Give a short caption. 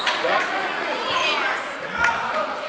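Crowd chatter and voices in a high school gym.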